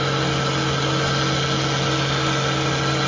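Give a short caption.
Case International combine harvester running while cutting peas: a steady engine and machinery drone with several held hum tones.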